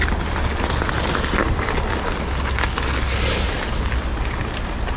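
Mountain bike being ridden on a trail, picked up by a bike- or rider-mounted action camera: tyres crackling over the surface with a steady low rumble and scattered small clicks.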